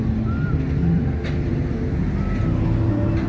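A vehicle running: a steady low rumble with a held hum.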